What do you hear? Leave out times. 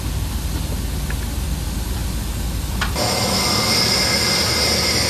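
Steady low rumble of machinery on a CIPP job site.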